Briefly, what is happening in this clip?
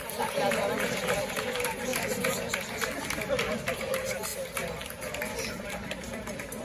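Crowd chatter: many spectators talking at once, with scattered light clicks and taps throughout.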